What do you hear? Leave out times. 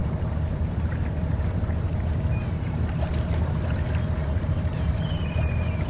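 Fishing boat's engine running at slow speed: a steady low drone with a steady hum tone.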